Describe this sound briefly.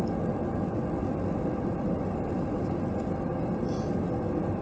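Steady cabin noise of an Airbus A321 in flight: engine and airflow drone, constant and low, with a few faint steady tones in it.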